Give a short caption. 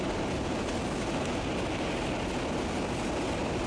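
Tokaido Shinkansen bullet train crossing a railway bridge at high speed.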